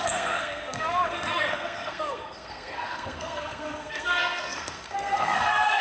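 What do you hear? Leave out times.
A basketball bouncing and being dribbled on the court floor, with players' shouts echoing in a large sports hall.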